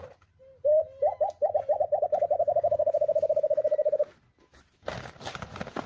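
White-eared brown dove call: a long string of short low hoots that starts with a few spaced notes and speeds up into a fast, even run, lasting about three and a half seconds. Then about four and a half seconds in, a stretch of wing flapping and rustling from snared doves.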